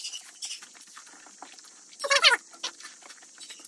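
Close-miked eating sounds of fried eggs being chewed: a run of small wet clicks and smacks, with one louder, short pitched squeak or slurp a little over halfway through.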